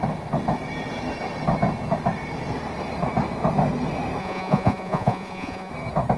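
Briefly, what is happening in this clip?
Passing train of Swiss SBB passenger coaches, wheels clicking over rail joints in quick groups of two to four as each bogie goes by, over a steady rolling rumble and a faint high whine.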